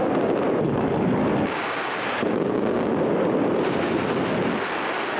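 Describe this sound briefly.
Professional fireworks display: a dense, continuous barrage of rapid bangs from shells and launches.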